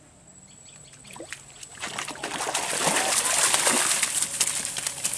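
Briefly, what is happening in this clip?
A hooked fish thrashing and splashing at the pond surface as it is pulled in on a rod and line.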